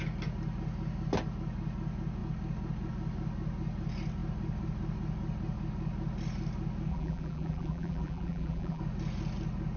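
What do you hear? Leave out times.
An engine idling steadily throughout.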